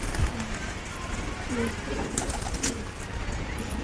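A flock of domestic pigeons cooing softly here and there, with a few faint clicks.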